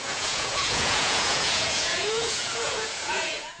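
Loud, steady hissing noise from a city bus's onboard camera microphone as a car collides with the front of the turning bus.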